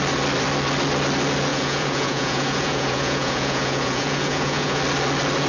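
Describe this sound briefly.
358-cubic-inch small-block Chevrolet V8 race engine running on an engine dyno with its original race carburetor.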